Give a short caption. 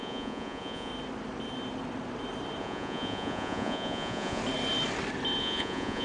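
Diesel buses running with a steady engine hum.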